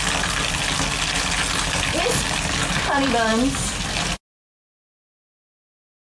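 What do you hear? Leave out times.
Bathtub faucet running, a steady rush of water into the tub.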